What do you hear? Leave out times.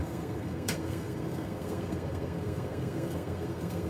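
Steady kitchen background hum with a few sharp clinks of utensils.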